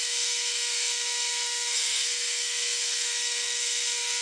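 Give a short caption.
Metal lathe running while single-point cutting an external thread: a steady machine whine with a hum.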